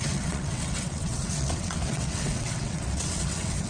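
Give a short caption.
Light, irregular taps of soft sugar-coated chiffon cake pieces being set down one by one on a metal baking tray, over a steady low hum.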